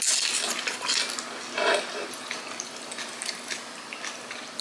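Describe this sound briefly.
Mouth sounds of eating: noodles slurped in bursts.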